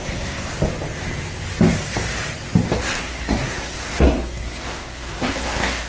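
Soft thuds from the person carrying the camera while moving through the rooms, about one a second, the loudest near four seconds in, over a faint steady hiss.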